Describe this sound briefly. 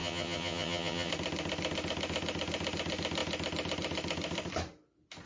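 Industrial lockstitch sewing machine stitching a seam.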